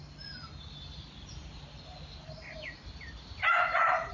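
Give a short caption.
Short animal calls.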